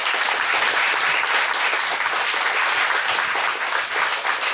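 Audience applauding, a dense steady clapping that follows a spoken "thank you" closing a talk.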